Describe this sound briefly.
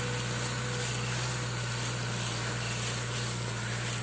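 Vehicle engine running steadily while on the move, a constant low hum under road and wind noise.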